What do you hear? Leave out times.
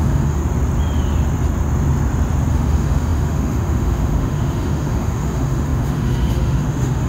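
Steady, faint, high-pitched insect chirring, with a low steady hum under it.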